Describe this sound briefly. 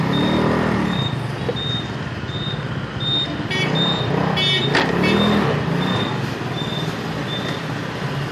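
Motorbike engine running with wind and the noise of surrounding street traffic.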